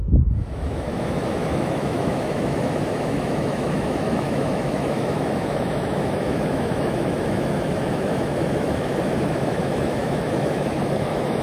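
Steady rushing of flowing river water, cutting in abruptly about half a second in.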